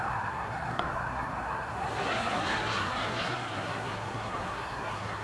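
Steady outdoor background noise on an open green, with one faint tap about half a second in: a putter striking a golf ball.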